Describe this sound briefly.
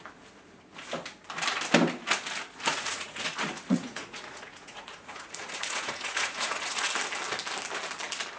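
Close, dense rustling and crinkling in two long stretches with a short break between them, mixed with a few sharp clicks and knocks.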